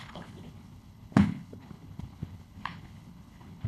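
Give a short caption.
Handling noise from a folded nylon shopping bag being packed into a small round case: fabric rustling and small clicks.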